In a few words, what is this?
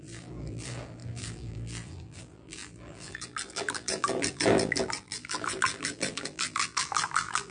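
egg beating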